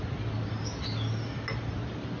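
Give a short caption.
Angle grinder with a thin cutting disc cutting into a steel rod clamped in a bench vise.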